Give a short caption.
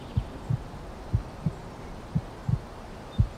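A slow heartbeat.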